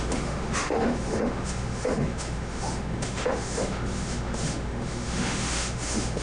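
Paint brush stroking lime wash onto a plastered wall: soft rubbing brush strokes at an uneven pace, a few slightly louder than the rest.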